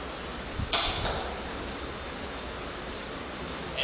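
Steady background hiss with a low hum, and one sharp click about a second in.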